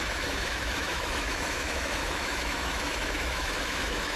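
Steady rushing of flowing water, an even hiss with no pitch to it.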